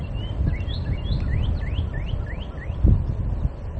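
A bird singing a quick series of about eight rising whistled notes, over a steady low rumble of riding noise, with a single thump about three seconds in.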